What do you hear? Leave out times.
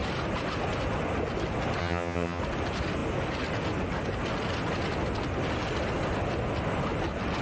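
Mibo A-10 radio-controlled model jet in flight, heard from a camera under its belly: a loud, steady rush of airflow and engine noise that holds the same pitch throughout.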